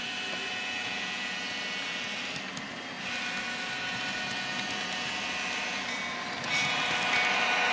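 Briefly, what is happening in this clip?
N scale model diesel locomotive sound from a DCC sound decoder through a tiny onboard speaker.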